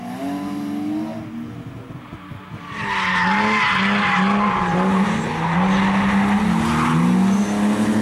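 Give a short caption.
BMW E36 saloon's engine revving hard and dropping back over and over through gear changes and lifts, with several bursts of tyre squeal as the car slides through corners.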